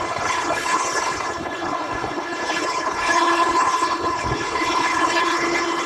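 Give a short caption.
The train's electric locomotive air horn sounding repeatedly as the train runs.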